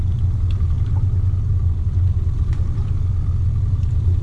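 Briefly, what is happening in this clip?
Small outboard motor on a fishing boat running steadily, a constant low rumble, with a few faint short clicks over it.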